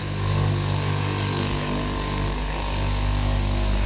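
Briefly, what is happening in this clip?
Electric straight-knife cloth cutting machine running, its motor humming steadily as the blade cuts through a stack of layered denim along a paper marker.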